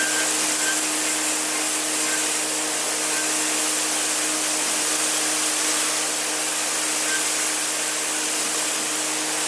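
Wood lathe running with a turning tool cutting a spinning hickory handle, a steady hiss of cutting over the motor's hum, as the half-inch tenon on the handle's end is turned.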